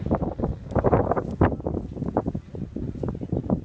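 Wind buffeting a phone's microphone in irregular gusts, a loud rumbling rush that rises and falls.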